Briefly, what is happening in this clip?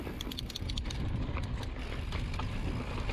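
Mountain bike descending a dirt and rock trail: tyres rolling and crunching over the ground with rattling clicks from the bike, under steady wind rush on the microphone.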